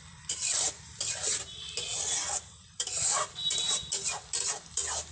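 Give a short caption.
A metal spoon scraping and knocking against a metal pot in rapid, irregular strokes as a thick semolina-and-milk filling is stirred, with the mixture sizzling in the pot.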